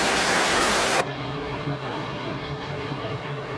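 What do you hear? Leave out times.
A firecracker barrage, its cracks merged into a dense, continuous crackling roar.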